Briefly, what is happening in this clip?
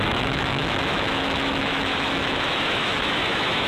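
A run of short clicks.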